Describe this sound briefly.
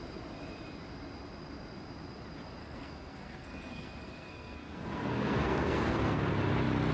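Alstom Citadis C1 class low-floor trams running on street track: a quieter stretch with thin high tones.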